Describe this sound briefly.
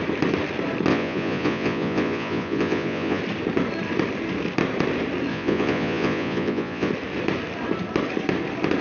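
Fireworks display firing continuously: a dense, unbroken crackling of gold crackle-star bursts, packed with many sharp pops.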